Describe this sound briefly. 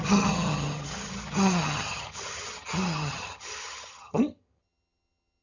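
A man's voice letting out a run of short, breathless cries, each falling in pitch.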